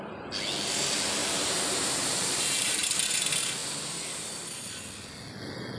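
Angle grinder with a cutting disc slicing through a light-gauge steel channel: it starts about half a second in, is loudest around the middle of the cut, and eases off near the end.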